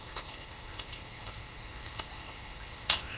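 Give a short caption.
Light clicks and taps of small model parts and tools being handled.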